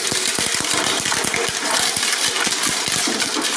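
Twin-shaft shredder's cutter discs biting into a wooden plank: rapid, irregular cracking and splintering of the wood over the machine's steady hum.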